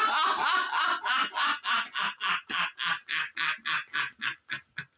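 A man laughing hard: one long laugh made of rapid bursts, about four a second, that grow shorter and fainter toward the end.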